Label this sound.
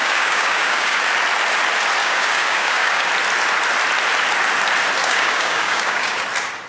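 audience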